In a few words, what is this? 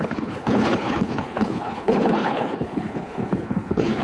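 gunfire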